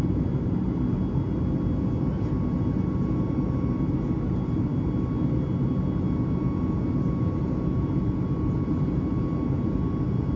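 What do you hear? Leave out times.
Steady cabin roar of a Boeing 737 MAX 8-200 climbing after takeoff, heard from a window seat beside the engine: its CFM LEAP-1B turbofans running at climb power under the rush of air, with a thin steady whine above the low rumble.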